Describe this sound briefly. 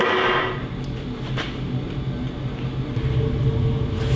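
Metal parts being handled on a Mercedes OM648 engine block on its stand.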